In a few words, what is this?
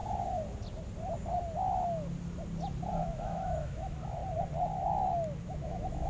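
dove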